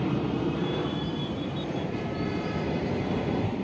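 Steady, even rumble of a distant passing vehicle, with faint high whining tones over it.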